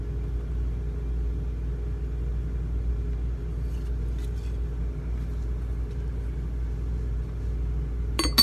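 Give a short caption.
Steady low background hum with a few faint handling taps.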